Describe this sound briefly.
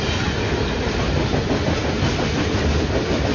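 A CN freight train of covered hopper cars rolls steadily past at close range, its steel wheels running on the rails in a continuous low noise.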